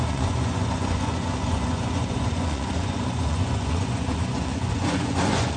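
Carbureted V8 race engine of a NASCAR Craftsman Truck idling steadily, then the throttle is blipped open at the carburetor near the end.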